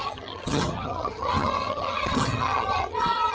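Ahwash: a group of voices singing together loudly, with deep strikes of large hand-held frame drums about once a second. Near the end one high note is held for a while.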